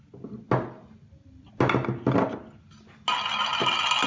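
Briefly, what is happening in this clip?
Kitchen containers being handled: a few light knocks and clinks.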